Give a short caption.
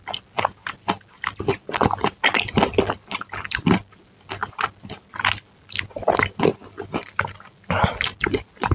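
Close-miked chewing of milk chocolate with whole hazelnuts and almonds: quiet, wet mouth sounds with small crunches as the nuts break.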